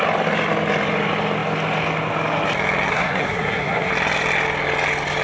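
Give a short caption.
Sikorsky UH-34D Seahorse helicopter hovering and setting down, its Wright R-1820 nine-cylinder radial piston engine and main rotor running steadily throughout.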